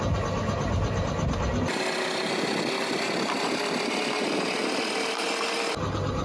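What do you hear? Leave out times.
Hand wet-sanding of a raw plastic car bumper with 1000-grit sandpaper, the paper rubbing back and forth over the plastic, over a steady low hum.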